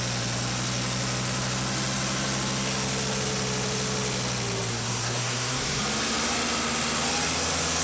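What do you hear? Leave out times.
Diesel engine running under load, loud and steady.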